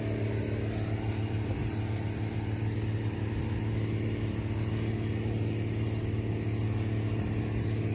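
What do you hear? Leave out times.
An engine running at a steady speed with an even, unchanging hum, as in harvest work.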